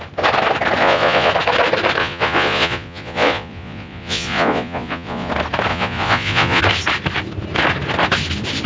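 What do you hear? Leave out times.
A thin foam sheet being handled on a tiled floor: scattered clicks and knocks.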